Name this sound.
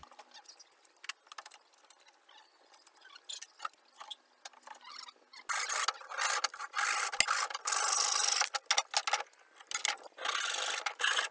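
hand saw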